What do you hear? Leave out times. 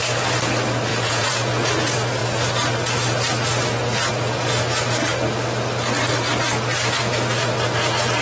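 Paper towel rubbing and rustling against small 3D-printed plastic trigger parts as they are wiped with lubricating oil.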